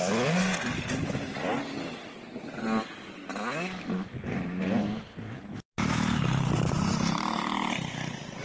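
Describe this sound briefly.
Dirt bike engines revving up and down, their pitch rising and falling as the throttle is worked.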